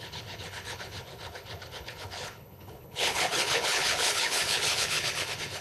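Hand sanding: sandpaper rubbed in quick short strokes along the knife-cut edge of a moulded fibreglass model wing skin, taking off the lip the knife left. A softer run of strokes, a short pause about two and a half seconds in, then a louder run.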